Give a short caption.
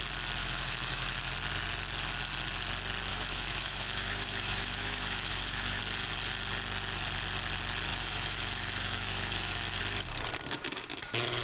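A 4.5-inch angle grinder spins a wool buffing pad over granite, running steadily while it polishes compound into a repaired chip.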